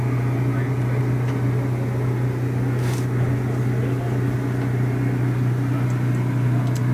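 A running motor's steady low hum, with a brief soft rustle about two and a half seconds in.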